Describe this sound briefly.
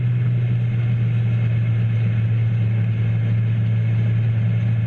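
Motorcycle riding at a steady cruising speed: the engine's constant low drone mixed with wind and road noise on the bike-mounted microphone, with no change in pitch.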